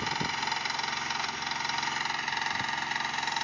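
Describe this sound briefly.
Small engine of a mini excavator running steadily while its hydraulic arm digs soil. A few short clunks of the arm and bucket stand out.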